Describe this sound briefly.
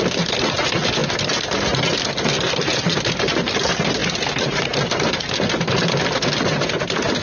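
Heavy hail and rain pelting the ground and surfaces: a loud, dense hiss of countless impacts.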